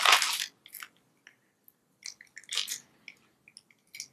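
A plastic mayonnaise sachet is torn open with the teeth in one loud rip, followed by a few short, quiet crackles as the sachet is handled and squeezed.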